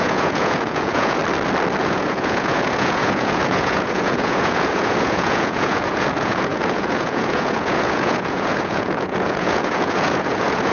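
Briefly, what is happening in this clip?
Wind rushing over the microphone of a sport motorcycle riding at highway speed, with its engine and tyre noise underneath.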